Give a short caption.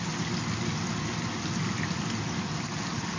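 Milkfish (bangus) pieces frying in hot oil in a pan.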